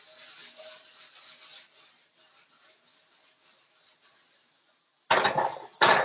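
Kale sizzling in a skillet as the pan is tossed off the heat, the sizzle fading away; then two loud scraping clunks near the end as the skillet is set back down on an electric coil burner.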